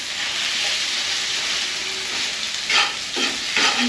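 Rice frying in oil in a pan, a steady sizzle, with the spatula scraping and stirring through it in several short strokes from about three seconds in.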